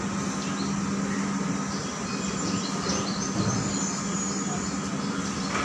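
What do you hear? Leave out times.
Hydraulic scissor lift raising its platform under the load of a mini truck.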